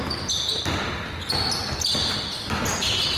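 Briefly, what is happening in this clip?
Basketball bouncing on a hardwood court, with irregular thuds and the short high squeaks of sneakers on the floor during live play.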